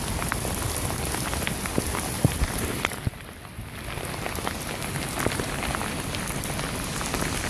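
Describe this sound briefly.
Heavy flash-flood downpour on paved streets: a steady hiss of rain with many sharp close drop taps.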